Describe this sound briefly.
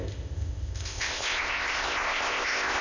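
A children's choir's last sung note dies away.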